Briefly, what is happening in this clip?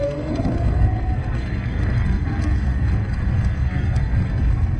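Electric scooter riding along a street: wind rumble on the action camera's microphone and road noise.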